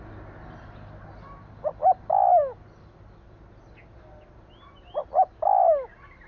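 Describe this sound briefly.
Spotted dove giving its fast 'thúc' coo, the call keepers play to rouse other doves, repeated about a dozen times, each phrase two or three quick notes.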